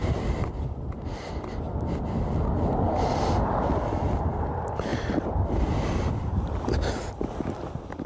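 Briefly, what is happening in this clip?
Wind buffeting a handheld camera's microphone, with crackling handling and rustling noise.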